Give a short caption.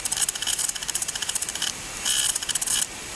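Film projector running.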